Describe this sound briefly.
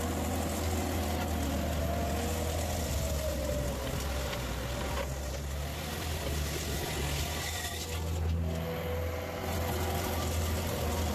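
Cat 299D2 compact track loader's diesel engine running steadily under load while it works a power rake attachment over a gravel driveway, with a whine that wavers in pitch over the low engine drone.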